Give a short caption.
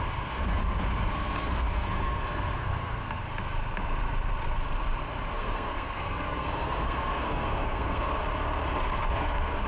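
Motorcycle on the move: engine and road noise over a low wind rumble on the microphone.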